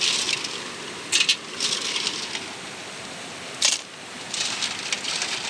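Small freshwater snail shells clattering against each other and a metal pot as a hand stirs and rinses them in water: several bursts of clicking, with one sharp click about two-thirds of the way through, over the steady rush of a stream.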